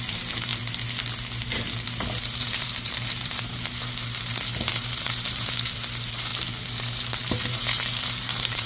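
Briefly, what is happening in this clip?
Sliced onion and carrot sizzling in a stainless steel skillet, stirred with a spatula that scrapes and taps against the pan, with one sharper knock late on.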